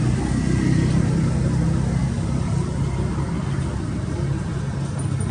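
Steady low rumble of an idling engine, fading slightly.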